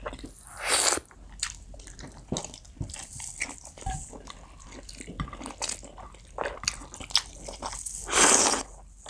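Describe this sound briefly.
Close-miked eating sounds of a person biting and chewing spicy pork curry: irregular wet chews and smacks.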